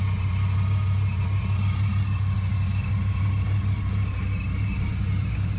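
Dodge Ram SRT-10's 8.3-litre V10 idling steadily: a deep, even low hum with a few faint steady high tones above it.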